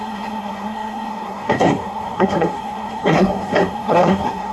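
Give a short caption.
Steady electrical hum.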